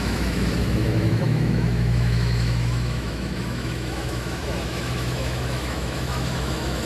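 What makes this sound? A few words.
pickup truck engine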